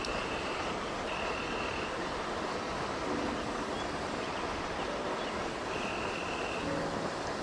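Steady rushing noise of river water flowing below a spillway, with a few short high whines. The sound cuts off with a click near the end.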